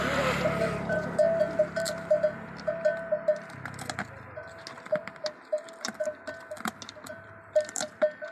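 A small animal bell clinking over and over, a few strokes a second, with sharp cracks now and then as camels crunch on bones.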